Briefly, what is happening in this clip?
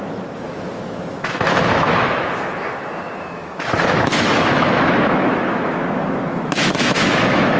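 Aerial firework shells bursting.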